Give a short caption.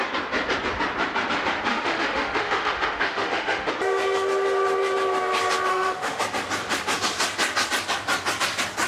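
Three-foot-gauge K-36 Mikado (2-8-2) steam locomotive working a passenger train up a steep grade.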